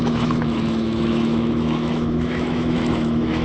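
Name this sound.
trolling motor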